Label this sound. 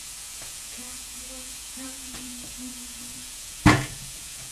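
kitchen sounds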